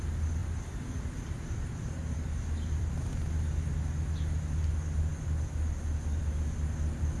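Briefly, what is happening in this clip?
A car passing along the road.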